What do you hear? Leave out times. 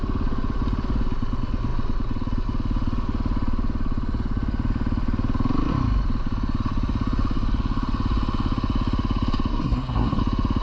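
450cc four-stroke single-cylinder dirt bike engine running while being ridden, its revs rising and falling as the rider works the throttle.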